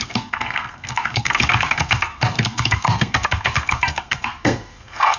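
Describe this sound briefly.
Typing on a Tezarre TK61 Pro 60% mechanical keyboard with Gateron Optical Blue clicky switches and PBT keycaps. A few single key presses come first.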